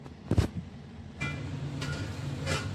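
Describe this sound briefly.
Stainless-steel wok and lid clanking as they are handled and the lid is set on the wok.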